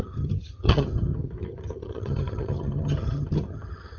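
Hard plastic Lego parts clicking and rubbing under the fingers as a toy truck's hook arm is fitted to a transparent plastic ball: a sharp click at the start and another about a second in, then quieter handling and rustling.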